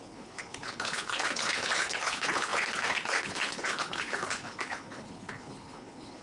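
Audience clapping. It starts about a second in, is fullest for a few seconds, then dies away about five seconds in.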